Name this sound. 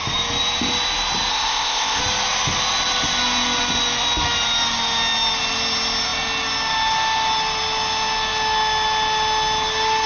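laminate trimmer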